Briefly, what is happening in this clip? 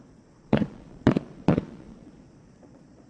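Aerial fireworks shells bursting high overhead.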